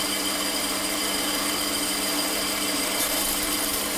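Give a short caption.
Holzmann ED 750 FDQ benchtop metal lathe running steadily with a constant whine, turning a stainless-steel sleeve.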